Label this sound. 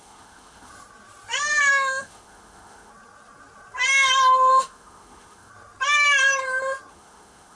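cat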